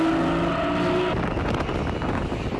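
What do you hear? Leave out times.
Porsche sports car engines revving and accelerating hard, one car after another, the pitch climbing through the revs.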